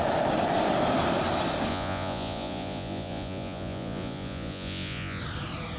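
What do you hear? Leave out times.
FMS 70 mm 12-blade electric ducted fan in a foam RC F-16 at takeoff throttle.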